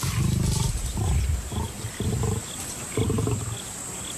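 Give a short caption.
Lions growling over a carcass in a series of deep, loud bursts: a young male lion muscling in on feeding lionesses, a show of hunger-driven aggression at the kill.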